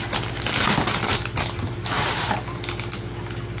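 Cardboard toy box being opened and the toy pulled out: crinkling and rustling of cardboard and packaging, with a sharp click about a second in.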